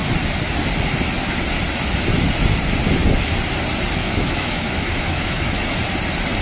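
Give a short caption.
Athirappalli Falls' water rushing steadily over rock, a continuous even roar.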